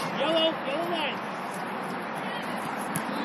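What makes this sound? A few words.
voice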